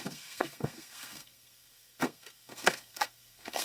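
Cardboard box and plastic packing tray being handled: a string of sharp clicks and knocks with short stretches of rustling.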